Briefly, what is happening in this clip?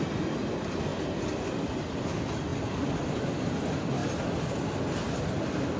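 Freight train approaching and passing close by.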